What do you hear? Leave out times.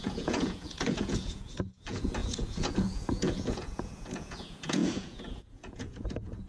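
Screwdriver and hand work inside a Toyota Yaris front door.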